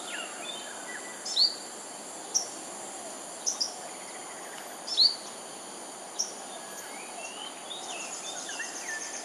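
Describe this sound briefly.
Birds calling outdoors.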